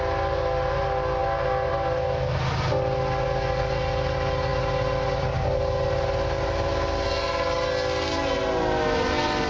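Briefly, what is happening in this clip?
CSX ES40DC-led intermodal train blowing its multi-chime air horn in two long blasts on approach to a grade crossing.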